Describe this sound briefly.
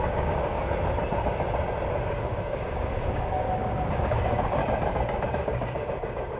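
Container train's flatcars rolling past, their wheels running steadily on the rails.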